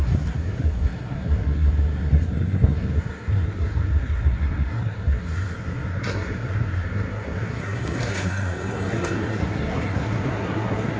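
Low, uneven rumble of city street traffic.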